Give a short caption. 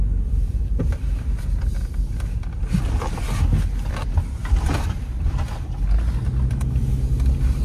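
Low rumble of a Toyota 4Runner driving slowly, heard from inside the cabin.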